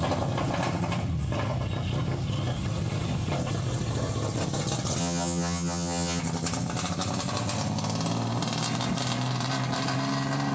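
A large SUV's engine revving hard and continuously, its pitch rising and falling again and again.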